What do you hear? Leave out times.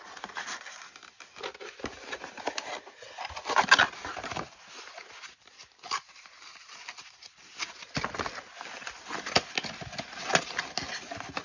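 Thin cardboard of a flat-pack box being folded and handled by hand: irregular scraping, rustling and creasing, with sharp taps and snaps as flaps are pressed into place.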